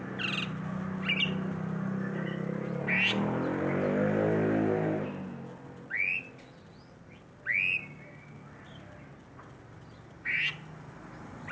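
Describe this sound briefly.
Young Asian pied starling (jalak suren) calling in its cage.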